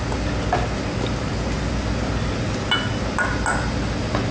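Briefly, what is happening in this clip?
A metal spoon scraping and clinking against a stainless steel mixing bowl as stuffing is scooped out.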